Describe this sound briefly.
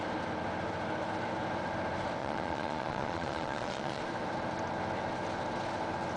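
Detroit Diesel Series 60 inline-six diesel engine of a 2002 Neoplan AN-460 articulated bus running, a steady drone whose pitch drifts slowly up and down.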